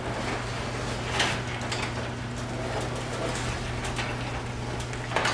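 Sectional garage door rolling open on its tracks, rattling now and then over a steady hum.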